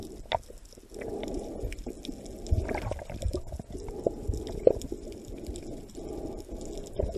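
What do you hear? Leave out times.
Muffled underwater sound heard through a camera housing: water churning and gurgling around the camera.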